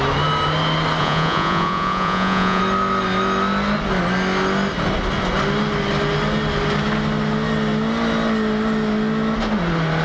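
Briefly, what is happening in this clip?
Ford Cortina engine heard from inside the car under racing load, revving up and falling back again and again as the driver accelerates and lifts through corners.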